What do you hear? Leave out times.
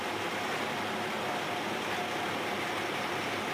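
A 1930 Moore Speedcrane running, its Cummins diesel engine and open gear train and drums making a loud, steady mechanical noise, with a few brief knocks from the machinery.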